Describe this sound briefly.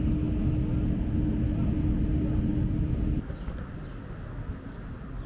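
Steady cabin noise of an airliner in flight: engine and airflow noise with a steady low hum.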